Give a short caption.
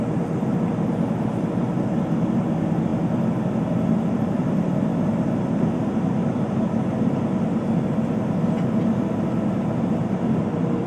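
Bus driving, heard from inside the passenger cabin.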